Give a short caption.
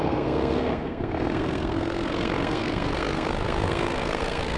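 Two pre-war motorcycles accelerating hard from a drag-race start.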